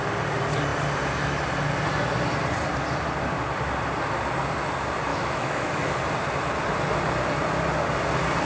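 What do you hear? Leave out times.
Steady background noise, an even hiss over a low hum, with a few faint ticks.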